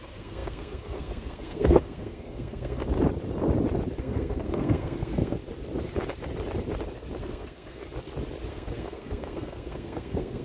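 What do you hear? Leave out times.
Wind buffeting the microphone over outdoor city street ambience.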